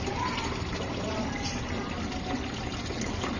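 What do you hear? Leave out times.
Steady trickle of water in a turtle's aquarium tank.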